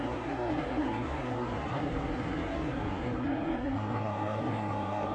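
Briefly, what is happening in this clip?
410 sprint car's V8 engine heard from on board at racing speed, its pitch rising and falling lap after lap.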